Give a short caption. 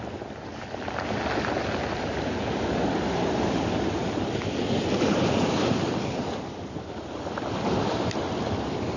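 Sea waves washing onto the shore, the surf swelling and easing in two big surges, with wind buffeting the microphone.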